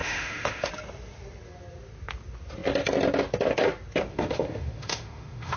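Handling noise of a motorcycle side cover being removed: scattered clicks and a burst of clattering about halfway through as the loose bolts and the chrome side cover are handled, with a sharper click near the end as the cover comes away from its mounts.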